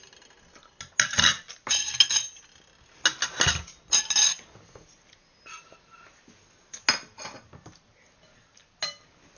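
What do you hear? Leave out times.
Spoon and fork clinking and scraping against ceramic plates and a serving bowl during a meal, in irregular clusters of knocks with short quiet gaps between them.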